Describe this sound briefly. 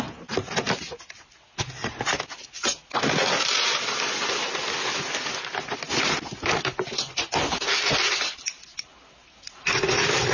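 Dry round pet-treat pellets rattling and clattering against a clear plastic storage box as hands pour and rake through them, with crinkling of plastic treat packaging.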